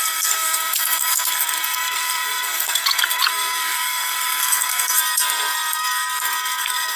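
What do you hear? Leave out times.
Scattered crackles and pops from an octopus simmering in its own juices and wine in a stainless steel pot, with sharper clicks of a spatula against the pot, over a steady high whine.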